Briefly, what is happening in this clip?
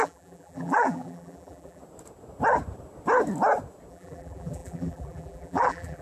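An 8-month-old Labradoodle barking at a large log it is wary of.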